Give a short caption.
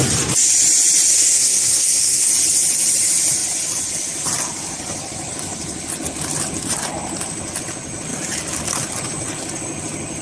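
Multihead-weigher vertical packaging machine running with a steady mechanical noise.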